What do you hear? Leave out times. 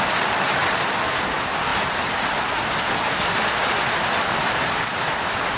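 Heavy rain falling steadily on leaves and a corrugated metal roof: a dense, even hiss.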